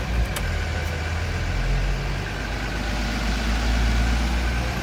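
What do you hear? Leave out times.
2020 Blue Bird Vision school bus engine running with its engine cooling fan going, a steady drone and whir.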